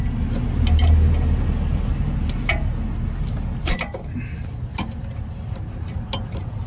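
Wrench clicking and tapping against the steel fittings as a high-pressure fuel line nut on an L5P Duramax engine is worked loose: scattered sharp metallic clicks, the loudest about three and a half seconds in, over a low steady rumble.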